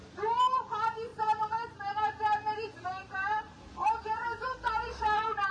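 A woman shouting through a handheld megaphone, her amplified voice loud and high-pitched, in two long phrases with a short break about three and a half seconds in.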